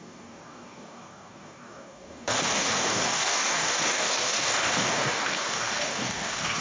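Jet ski crossing the water: a loud, steady rush of spray and wind noise on the microphone that starts suddenly about two seconds in, after a faint hush.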